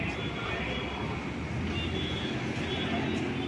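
Steady street noise: a constant rumble of road traffic with voices in the background.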